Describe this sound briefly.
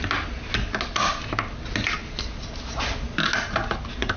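Irregular light clicks and scrapes of objects being handled, over a steady low hum.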